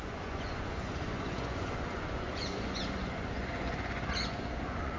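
Freight train approaching behind twin WAP7 electric locomotives: a steady low rumble of the locomotives and wagons on the rails, with a few short bird chirps around the middle.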